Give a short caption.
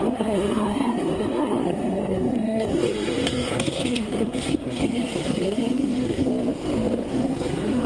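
KTM 200 two-stroke dirt bike engine running and revving up and down as it is ridden along a rough trail, heard close from the rider's helmet.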